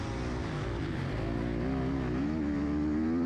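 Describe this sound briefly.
KTM 250 SX-F single-cylinder four-stroke motocross engine, heard from on board the bike. It revs up and drops back again and again as the rider works the throttle and gears around the track.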